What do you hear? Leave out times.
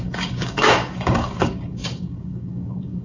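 A tarot deck being shuffled by hand.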